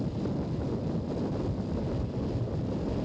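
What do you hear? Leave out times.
Steady wind rush buffeting a helmet-camera microphone while riding a Junak M12 Vintage 125 cc motorcycle, a dense low rumble with the bike's running and road noise mixed in.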